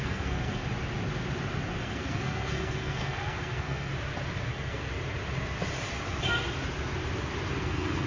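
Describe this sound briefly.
Steady low rumble of road traffic.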